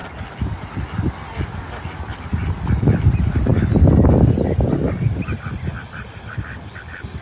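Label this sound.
duck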